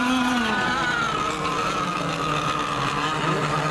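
Radio-controlled racing boats running flat out, their small motors making a high whine of several overlapping pitches that shift as the boats race and turn.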